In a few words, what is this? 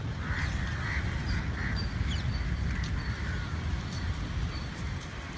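birds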